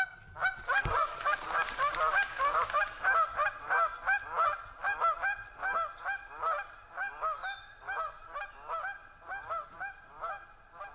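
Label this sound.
goose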